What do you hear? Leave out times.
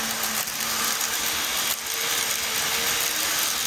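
KATO N-gauge 383 series 'Shinano' model train, a heavy formation with two motor cars, running on the track.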